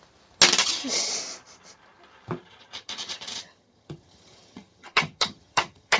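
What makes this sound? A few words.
backgammon board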